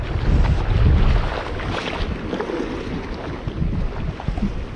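Wind buffeting the microphone, with waves washing against a concrete breakwater.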